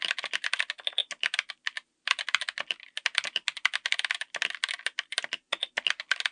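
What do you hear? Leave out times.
Mechanical keyboard with Gazzew U4T 65g tactile switches, SA-profile double-shot ABS keycaps, an FR4 plate and an aluminium case, typed on fast: a dense run of keystroke clacks.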